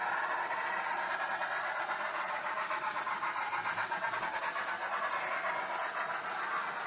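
HO-scale model freight train rolling along the track, heard up close from a camera riding on one of its hopper cars: a steady, loud rolling noise with fine, rapid clicking.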